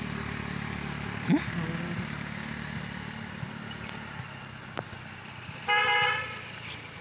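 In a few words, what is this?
horn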